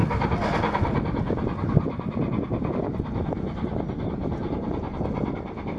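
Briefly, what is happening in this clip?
BR Standard Class 4MT 2-6-0 two-cylinder steam locomotive working hard as it hauls its train, its exhaust beating steadily.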